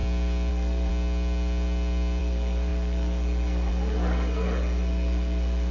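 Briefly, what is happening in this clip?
Steady low electrical mains hum with its evenly spaced overtones on the recording.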